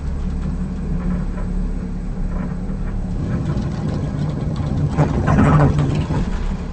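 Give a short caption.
Busan Blue Line Park sky capsule running along its elevated rail track, heard from inside as a steady low rumble and hum.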